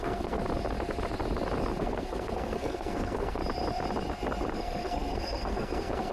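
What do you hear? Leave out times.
JR 185 series electric train running at speed: a steady rumble of wheels on rail with a faint whine.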